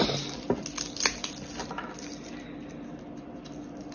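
A few light clicks and knocks of kitchen utensils being handled, the sharpest in the first second and a half, over a low steady hum.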